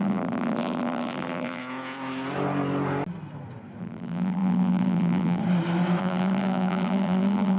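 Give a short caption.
Rally cars' engines revving hard as they race past, the pitch climbing and dropping with gear changes.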